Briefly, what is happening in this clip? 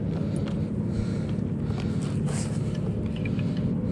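A boat motor running steadily with a low hum, with a few faint clicks over it.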